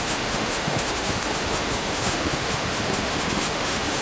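Felt-tip marker writing on paper: a run of short, faint strokes.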